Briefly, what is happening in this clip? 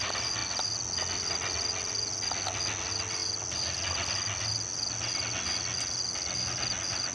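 Hopper train's wheels hammering over the railroad diamonds in a steady, even rhythm, over a low rumble.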